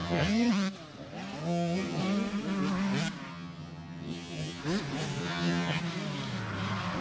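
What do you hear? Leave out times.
Youth dirt bike engines revving as several bikes ride past on a dirt trail, the engine pitch rising and falling again and again with the throttle.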